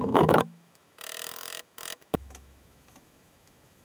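Leather seat cover being handled and pulled across the sewing-machine bench: a short loud clatter, about half a second of rustling and sliding, and a sharp knock a couple of seconds in.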